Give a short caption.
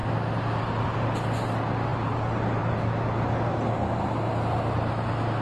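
Road traffic running steadily on a nearby road.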